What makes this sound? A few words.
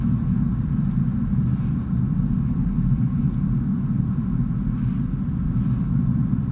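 car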